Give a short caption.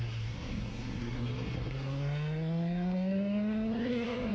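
Motorcycle engine under way. Its revs slide slowly up and down.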